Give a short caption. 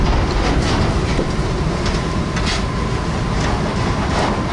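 A fire engine's diesel engine running steadily with a loud, continuous rumble, with scattered knocks and clanks over it in the later part.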